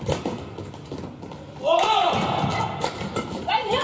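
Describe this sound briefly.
Badminton doubles rally.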